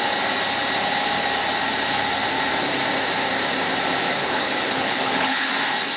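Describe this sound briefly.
Handheld electric drill with a long bit running steadily at one speed as it bores a hole into wood.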